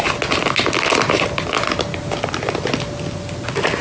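Plastic food bag crinkling as it is handled, with dense crackles over the first couple of seconds that then thin out.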